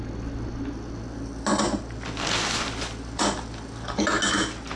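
Plastic zip-top bag crinkling in a few short bursts as it is handled, with a light clink of a small glass dish on a wooden table near the end.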